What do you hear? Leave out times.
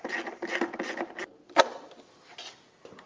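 Hand ratchet clicking rapidly as the 8 mm bolts holding the outboard's lower cowling are backed out.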